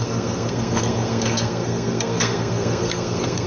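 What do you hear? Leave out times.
Steady machine hum of an Oxford Plasmalab 800 Plus PECVD system running a pulsed-plasma deposition step, a low drone of several steady tones under an even hiss. Scattered light clicks run through it.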